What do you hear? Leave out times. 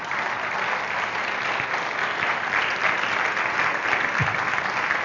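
Audience applauding.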